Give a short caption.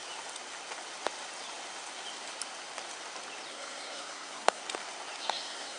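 Rain falling on river water: a steady hiss broken by frequent sharp ticks of single drops.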